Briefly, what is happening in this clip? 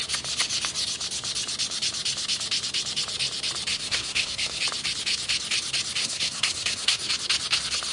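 Sandpaper rubbed back and forth over the steel face of a Victorinox chef's knife blade in quick, even strokes, polishing out scratches left by careless whetstone sharpening.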